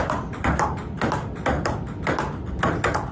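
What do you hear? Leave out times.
Table tennis backhand rally: the ball clicking off the paddles and bouncing on the table in a steady, quick, unbroken rhythm of light clicks.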